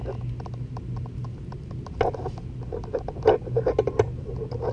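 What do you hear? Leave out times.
Irregular metallic clicks and knocks as channel-lock pliers bend back a tab on a steel mounting bracket held in locking pliers, the jaws shifting and biting on the metal. A steady low hum runs underneath.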